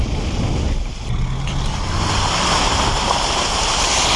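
Truck driving through a muddy water puddle: wind buffeting the microphone over the engine's rumble, with a rising hiss of water and mud spraying off the tyres from about halfway through.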